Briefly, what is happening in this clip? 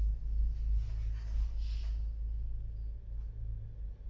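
Steady low rumble of a moving passenger cabin on a mountain ride, heard from inside.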